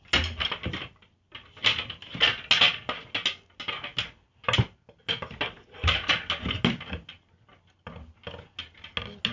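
Metal wardrobe door handles and wire coat hangers rattling and clinking as they are handled, in several bursts of quick clicks with short pauses between.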